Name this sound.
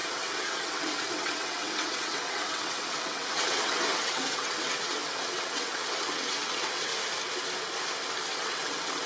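water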